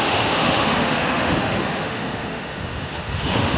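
Sea surf washing onto a sandy beach, a steady rush of breaking waves that eases about two and a half seconds in and swells again near the end, with wind buffeting the microphone.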